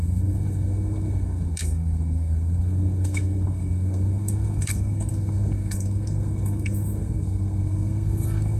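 Vehicle engine and drivetrain running steadily, heard inside the cabin while driving on snow, its pitch rising slightly early on. Scattered sharp clicks and ticks sound over the hum.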